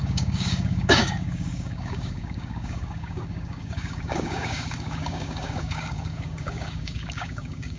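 Shallow stream water trickling and splashing around people wading through it, with one sudden sharp sound about a second in. A low steady hum runs underneath and fades near the end.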